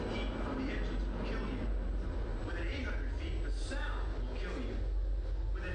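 Speech played over the pre-show's loudspeakers, on top of a steady deep rumble that runs underneath.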